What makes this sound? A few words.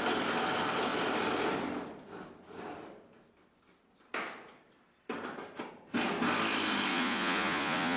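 power drill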